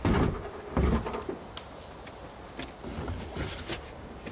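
A Mr. Heater Buddy portable propane heater being handled and set down on a plywood shelf: a few heavy knocks and thumps in the first second, then lighter clicks and bumps as it is settled in place.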